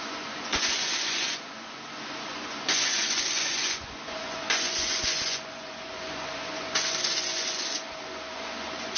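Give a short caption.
Wire-feed welder laying short tack welds on steel bar.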